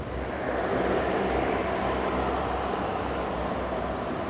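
The four Allison T56 turboprop engines and propellers of a P-3C Orion patrol aircraft run as a steady propeller drone while it rolls on the runway after landing, louder from about a second in.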